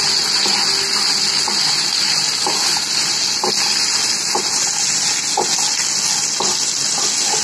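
Sliced onions and whole spices sizzling in hot oil in a non-stick pan as they fry toward brown, with a steady hiss. A wooden spatula stirs them, scraping and tapping the pan about twice a second.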